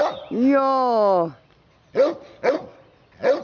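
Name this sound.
dog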